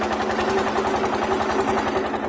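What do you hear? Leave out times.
A boat's engine running steadily and loudly.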